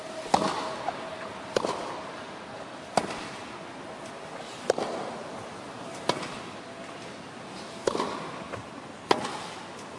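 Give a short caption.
Tennis rally.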